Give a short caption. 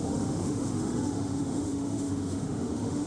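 A pack of modified stock cars racing on a paved oval, their engines running together in a loud, steady drone.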